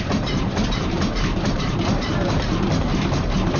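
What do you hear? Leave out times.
Large old stationary diesel engine with a heavy flywheel running steadily, with an even mechanical clatter over a low rumble.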